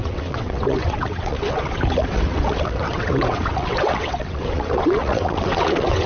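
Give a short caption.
Water sloshing and splashing in irregular surges as people wade through waist-deep floodwater, with wind rumbling on the microphone.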